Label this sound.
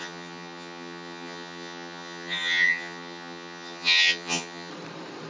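cat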